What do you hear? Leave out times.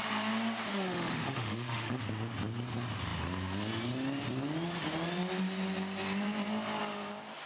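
Rally car engines revving hard on a dirt course.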